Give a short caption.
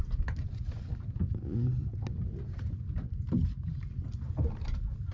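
Steady low rumble with scattered knocks and slaps of large fish being handled against the wooden hold of a fishing boat.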